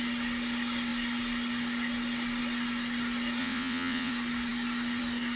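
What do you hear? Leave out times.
Hot air rework station blowing steadily on a circuit board: a constant airy hiss with a steady hum underneath.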